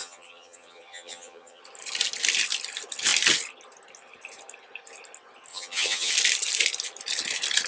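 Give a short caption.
Scallops sizzling in a hot frying pan of herb sauce: a steady hiss.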